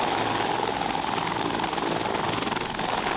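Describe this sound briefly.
Several military utility helicopters flying in, their rotors beating steadily under a thin high whine.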